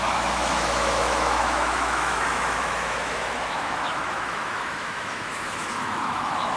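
Road traffic passing: a rushing noise that swells and fades, once in the first half and again near the end, with a low rumble that stops about halfway through. A few faint, short high chirps sound in the second half.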